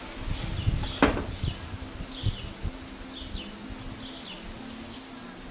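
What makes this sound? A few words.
outdoor ambience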